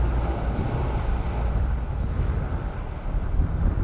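C-130 Hercules four-engine turboprop at takeoff power, lifting off and climbing. Heavy wind rumble on the microphone lies under it.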